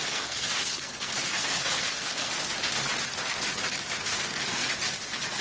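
Heavy rain and hail drumming on a van's roof and windshield, heard from inside the cabin: a loud, dense, unbroken patter of countless small impacts.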